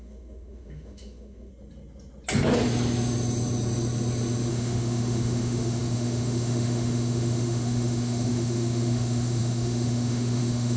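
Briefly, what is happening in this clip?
Washing machine filling with water over a steady electrical hum.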